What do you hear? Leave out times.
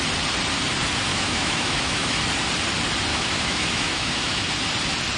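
Plasma cutter cutting stainless steel sheet: a steady, loud hiss of the arc and its air jet.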